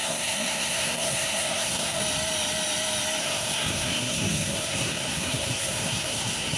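Cordless drill spinning a rubber eraser wheel against the paintwork to strip old number-plate adhesive: a steady high motor whine with a grinding hiss, its pitch sagging slightly under load before it cuts off suddenly near the end.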